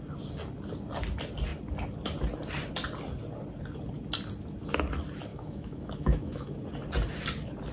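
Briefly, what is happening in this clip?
A person chewing Caesar salad with salmon close to the microphone: faint, irregular crunching of lettuce with mouth smacks, and scattered short clicks throughout.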